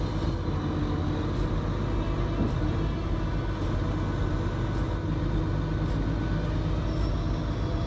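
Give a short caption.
Flatbed lorry's diesel engine running steadily while its hydraulic loader crane lifts a load off the bed.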